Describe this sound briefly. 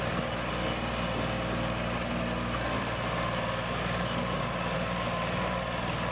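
Kioti DK4510 compact tractor's diesel engine running steadily under load while the tractor works through mud and drags its rear box blade over dirt.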